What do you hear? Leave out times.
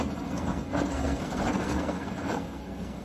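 Crawler excavator's diesel engine running steadily under load while its bucket digs and scrapes into broken rock, with repeated irregular knocks and clatter of stone against steel.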